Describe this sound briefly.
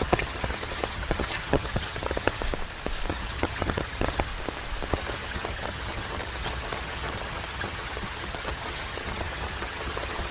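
Heavy tropical rain falling on dense rainforest foliage and the trail: a steady hiss dotted with many close, distinct drop impacts.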